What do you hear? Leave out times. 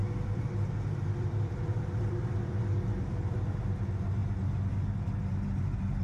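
The LSX 454 V8 of a 1972 Oldsmobile 442 Cutlass running.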